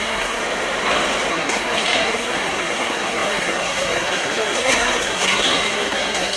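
ÖBB class 1142 electric locomotive rolling slowly on a shunting move: a steady rumble of wheels on rail, with a few faint clicks as the wheels pass rail joints.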